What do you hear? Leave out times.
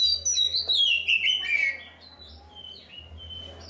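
Caged black-breasted oriental magpie-robin (kacer) singing loudly in four bursts of rapid, varied chattering and whistled notes.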